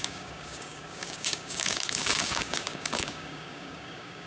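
Clear plastic sleeves crinkling as they are handled and flipped, in a cluster of quick rustles from about one and a half to three seconds in.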